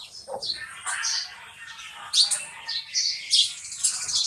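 Birds chirping: a string of short, high chirps that come thicker in the second half.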